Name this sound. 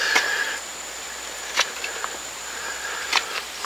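knife carving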